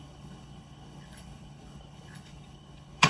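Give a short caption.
Wooden spoon stirring macaroni in a pot of water on the stove, the liquid moving softly.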